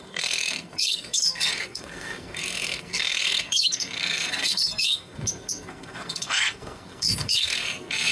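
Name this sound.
lovebird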